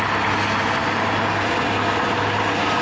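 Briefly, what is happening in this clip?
Diesel earthmoving machinery running steadily as a CAT D5K2 LGP dozer works a dirt pile.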